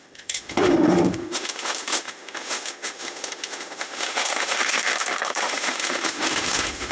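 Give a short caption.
Paper and cardboard packaging rustling and crinkling as a hand rummages in an open cardboard box.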